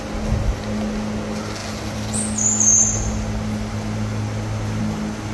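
Steady low electrical hum, with one brief, very high-pitched squeak a little before the middle.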